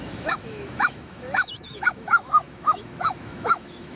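A dog yipping: a string of short, high barks, quickening to about four a second in the second half, with a brief high, wavering whine about one and a half seconds in.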